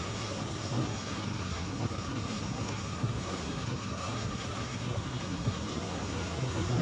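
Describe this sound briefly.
Modenas NS200 motorcycle at highway speed: heavy wind rush over the microphone with the single-cylinder engine running underneath, easing off as the bike slows from about 150 to about 110 km/h.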